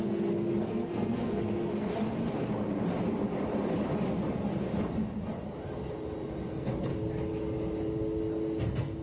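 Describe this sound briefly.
Cabin of a Keio Line electric commuter train running: wheel-on-rail rumble with a few rail clacks and steady humming tones from the drive.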